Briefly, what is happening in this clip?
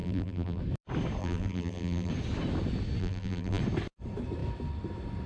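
Moving passenger train, a steady rumble with wheels clicking over the rail joints, broken by two brief cuts.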